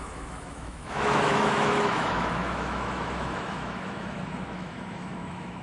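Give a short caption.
Car braking hard on anti-lock brakes.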